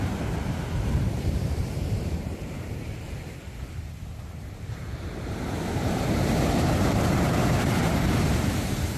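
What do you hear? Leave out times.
Ocean surf breaking on a sandy beach.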